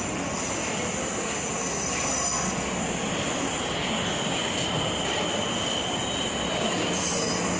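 Hyundai Rotem Série 2000 electric multiple unit approaching through the tunnel into the metro station, a continuous running rumble that builds slightly, with a steady low hum growing clearer near the end as the train comes out of the tunnel.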